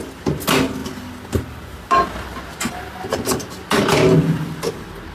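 Scattered handling clicks and knocks around a tabletop microwave oven, with the loudest clack from its door about three and a half seconds in. Right at the end the oven is switched on and starts a low, steady hum.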